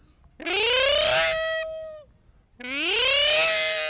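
A voice imitating a ringing telephone: two long calls that swoop up and then hold a steady pitch, the first about half a second in, the second near the end.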